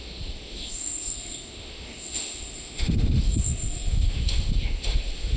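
Outdoor ambience: a low, irregular rumble on the microphone that gets stronger about three seconds in, with three thin, high, slightly rising bird whistles in the middle.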